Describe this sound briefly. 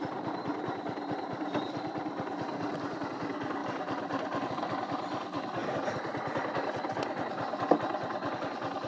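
Motorcycle engine idling steadily with a fast even beat.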